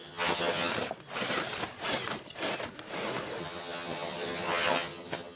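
Radio-controlled rock crawler's electric motor and geared drivetrain whining in several short bursts with brief pauses as the throttle is worked, then a longer run of about two seconds before it stops near the end, as the crawler climbs over rock.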